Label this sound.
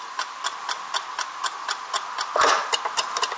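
clock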